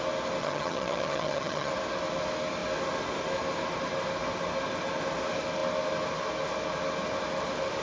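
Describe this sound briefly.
Laser marking machine running while it marks stainless steel black: a steady hum with a constant mid-pitched tone and fainter higher tones.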